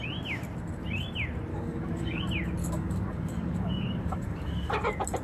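Domestic hens clucking over a steady low background hum, with short high chirps about once a second and a brief run of louder clucks about four and a half seconds in.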